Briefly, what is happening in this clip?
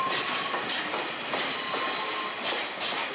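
Freight train of container wagons behind a DD51 diesel locomotive rolling past, its steel wheels squealing on the rails in shifting high tones, with clicks and knocks from the wheels over rail joints.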